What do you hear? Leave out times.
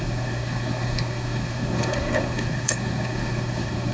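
A few sharp, isolated metallic clicks from a hook pick and tension wrench working the pin tumblers of a six-pin First Watch padlock.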